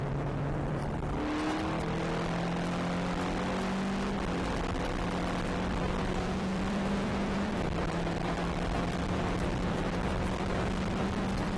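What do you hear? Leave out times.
Skip Barber race car's engine running hard at racing speed, recorded very loud.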